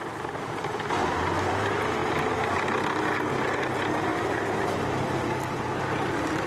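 Tracked tank's engine running under load as it drives past, a steady rumble that gets louder about half a second in.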